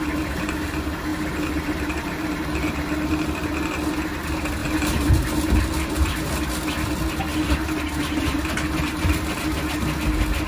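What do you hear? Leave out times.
Large toolchanger 3D printer printing at high speed: its motors buzz and chatter through rapid back-and-forth moves of the print head, over a steady hum.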